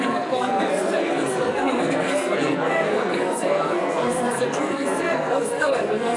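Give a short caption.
Speech: a woman talking, over the chatter of a crowd in a large room.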